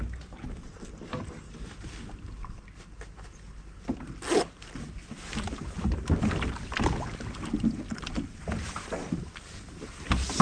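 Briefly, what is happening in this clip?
Irregular knocks and thunks of a fishing kayak and its gear being handled at a plastic modular floating dock as a person climbs aboard, the hull bumping against the dock. The knocks come in clusters.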